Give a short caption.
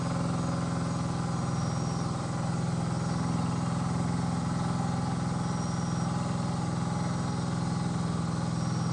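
Engine running at a steady idle, a continuous low hum.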